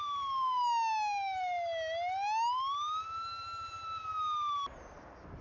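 Fire-truck siren wailing: one long slow fall in pitch over about two seconds, a quicker rise back up, then a held high tone that cuts off suddenly about four and a half seconds in.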